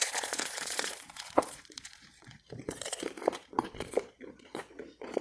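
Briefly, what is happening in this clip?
Close-miked eating sounds from a turkey shawarma in grilled lavash. The wrap crackles and rustles as it is lifted.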